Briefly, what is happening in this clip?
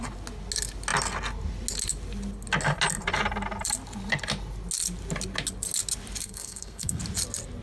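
Metal key blanks with blue plastic heads clinking and clacking together as a handful is picked through and sorted.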